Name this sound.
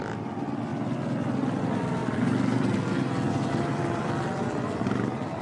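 paramotor engine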